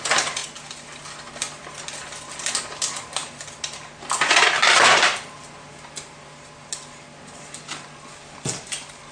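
Small handling noises of paper-craft work on a cutting mat: light taps, clicks and rustles of paper pieces and tools, with one louder crinkling rustle about four and a half seconds in.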